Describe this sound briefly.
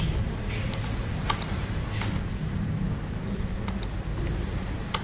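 Computer keyboard keystrokes, about ten scattered, irregular clicks over a steady low hum.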